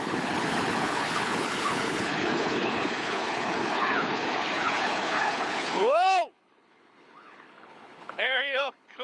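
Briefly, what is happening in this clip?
Rough ocean surf, waves breaking and washing up the sand in a steady loud rush.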